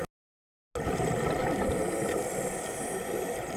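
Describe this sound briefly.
Muffled underwater noise picked up by a camera in a waterproof housing: a steady low rumbling hiss.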